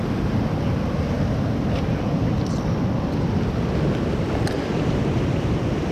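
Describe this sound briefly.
Floodwater rushing over the rock ledges of a dam spillway, a loud, steady churning of white water as the reservoir spills over at capacity.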